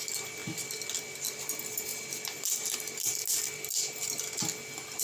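Dried bay leaves crackling as they are torn apart by hand: a scattering of small, sharp, crisp snaps, irregularly spaced, over a faint steady hum.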